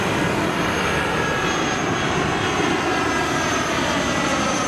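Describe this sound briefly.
Airbus A320-214 on final approach passing low overhead, its CFM56 turbofans running with a steady jet roar and high whine.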